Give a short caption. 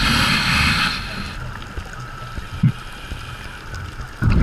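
A scuba diver breathing underwater through a regulator.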